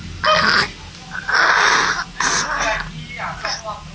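A person's breathy, hushed voice in three short bursts close to the microphone.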